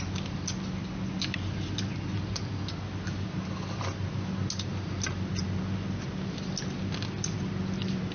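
Eating sounds: scattered sharp clicks and smacks of chewing and picking meat off cow leg bones by hand, one loud click near the end, over a steady low hum.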